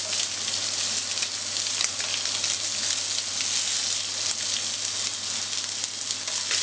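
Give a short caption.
Salmon pieces sizzling steadily in hot oil in a nonstick frying pan. Chopsticks and a wooden spatula turning and scraping them make light clicks through the hiss.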